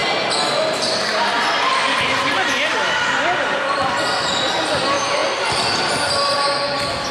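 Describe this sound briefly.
Basketball game in a sports hall: the ball bouncing on the wooden court, players' voices and shouts echoing, and many short high squeaks from sneakers on the floor.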